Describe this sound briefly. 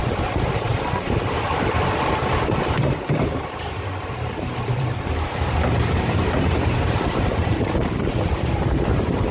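Sharp clicks and light knocks from hands handling the AC cables and connectors at an inverter's wiring compartment.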